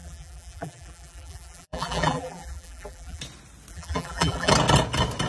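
Cooking on a gas hob: a wooden spoon stirring risotto in a small pan and a frying pan of diced pumpkin being handled, with scraping and clattering. It is faint for about two seconds, breaks off briefly, then turns loud and busy, densest in the last second and a half.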